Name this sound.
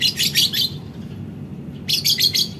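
lovebird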